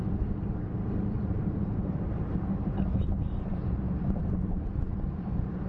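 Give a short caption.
Cabin sound of a Dodge Charger SRT Hellcat's supercharged 6.2-litre V8 cruising on the freeway, a steady drone under road noise.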